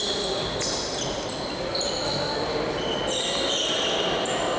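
Indoor handball play in an echoing sports hall: several short, high-pitched squeaks from players' shoes on the gym floor overlap one another, over a steady din of the hall, with a handball bouncing.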